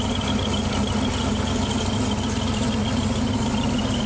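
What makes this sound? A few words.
car engine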